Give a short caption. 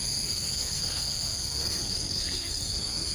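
Steady high-pitched insect chorus, several insects trilling continuously at different pitches.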